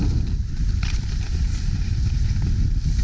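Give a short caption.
Steady wind rumble buffeting an action camera's microphone while skiing.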